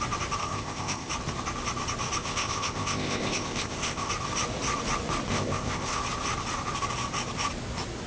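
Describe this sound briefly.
Soft 7B graphite of a Prismacolor Turquoise pencil scratching on sketchbook paper in small, quick strokes while shading tiny circles.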